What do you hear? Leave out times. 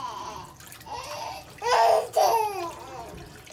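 A baby's voice: short fussy cries and whimpers in several bursts.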